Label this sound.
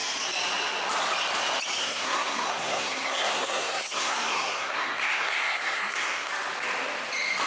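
badminton rally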